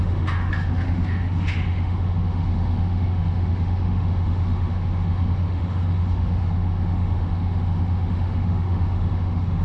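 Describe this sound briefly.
Steady low hum of the stopped passenger train's diesel engine idling.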